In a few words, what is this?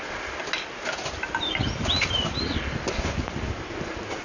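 footsteps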